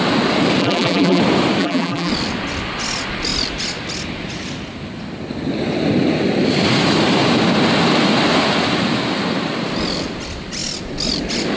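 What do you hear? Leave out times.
Sea waves breaking and washing up a beach.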